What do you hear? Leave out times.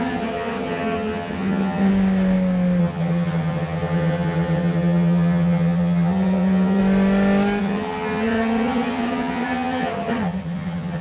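A Fiat 124 Coupe race car's four-cylinder engine running hard at high revs, heard from inside the car.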